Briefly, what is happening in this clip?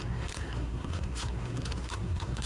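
Small craft scissors snipping through glossy magazine paper in a string of faint, irregular cuts as a picture is cut out along its edge.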